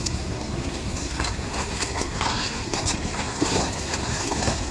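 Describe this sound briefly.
River water splashing and sloshing as people wade through it, in a run of small irregular splashes.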